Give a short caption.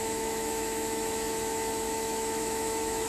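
SCR Comp SCR50M rotary screw air compressor running steadily: an even hum of a few fixed tones under a constant high hiss.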